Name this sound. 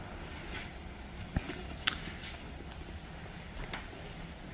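handling noise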